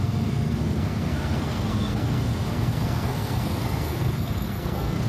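Road traffic: a diesel dump truck's engine running as it pulls away, with motorcycles riding past close by, a steady low rumble throughout.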